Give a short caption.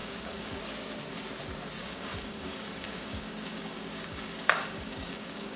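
Scrambled eggs sizzling in butter in a non-stick wok while a slotted spatula stirs and scrapes through them, over a low steady hum.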